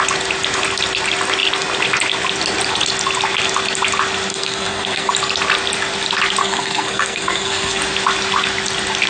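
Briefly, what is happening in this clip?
A thin stream from a bathroom tap running into a sink and spattering on the metal drain, with many small splashes and drips as a peach-faced lovebird bathes and shakes under it. A steady faint hum runs beneath the water.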